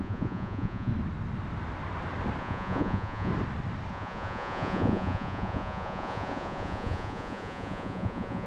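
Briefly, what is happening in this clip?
Traffic and road noise from a car driving along a city street, with wind on the microphone.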